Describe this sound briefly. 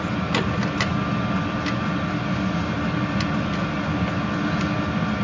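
Metalworking lathe turning a small steel ball bearing held in its three-jaw chuck.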